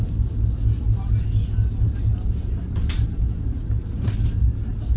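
Passenger train coach in motion, heard from inside: a steady low rumble of wheels running on the track, with two short sharper sounds about three and four seconds in.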